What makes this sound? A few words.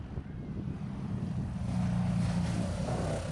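airplane engine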